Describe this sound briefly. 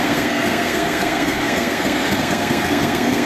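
Old horizontal band sawmill running steadily, its band blade cutting through an oak log: an even, unbroken machine noise with no pauses.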